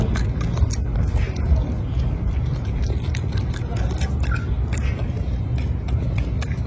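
Golden snub-nosed monkey peeling and eating a boiled egg: many small irregular clicks and crackles of eggshell and chewing, over a low steady rumble.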